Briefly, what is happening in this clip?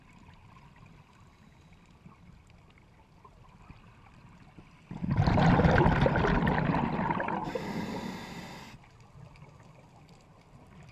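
A scuba diver's own breathing, picked up underwater by a mask-mounted camera: two long bursts of exhaled regulator bubbles.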